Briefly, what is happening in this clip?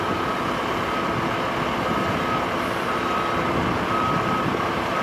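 International DT466 diesel engine running and driving the hydraulics of an Altec aerial bucket boom as the boom moves, with a steady hum.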